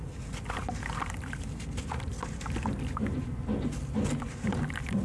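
A sand-cement and charcoal lump crunching and crumbling in the hands, its grit pattering and splashing into a basin of water. It goes as clusters of soft crunches, heaviest right at the start, with scattered sharp crackles between.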